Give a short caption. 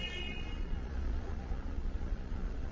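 Steady low traffic-like rumble.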